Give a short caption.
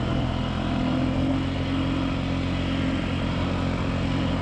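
ATV engine running at a steady, even speed.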